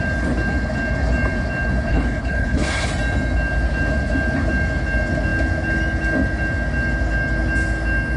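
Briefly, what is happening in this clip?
CN diesel locomotives rumbling at low speed or idle at a road crossing, under the steady ringing tone of the crossing's warning bell. A few brief hisses.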